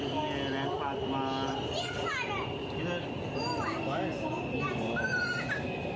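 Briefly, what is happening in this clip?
Inside a moving Lahore Orange Line metro carriage: a steady running rumble with a high electric whine that falls slowly in pitch, under children's squeals and voices.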